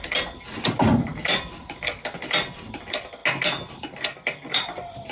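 Irregular metallic clicks and clunks from an engine hoist and its lifting chain as the hoist is jacked up to take the weight of a V8 engine.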